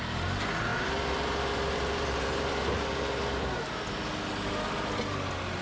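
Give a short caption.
A motor vehicle's engine running.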